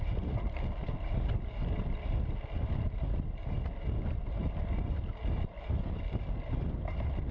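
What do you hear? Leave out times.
Steady loud rumble of wind and trail vibration picked up by a seat-post-mounted GoPro Hero3 Black as a mountain bike rolls over a dirt trail.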